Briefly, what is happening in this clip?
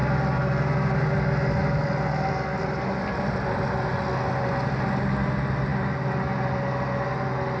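John Deere combine harvester's diesel engine running as the machine drives slowly away.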